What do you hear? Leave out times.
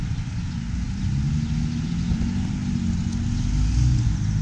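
A passenger car driving slowly past at close range.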